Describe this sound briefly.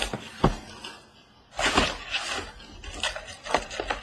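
Crinkling plastic wrapper and a cardboard trading-card box being torn open by hand, with packs pulled out and set down on a wooden table in irregular rustles, scrapes and clicks.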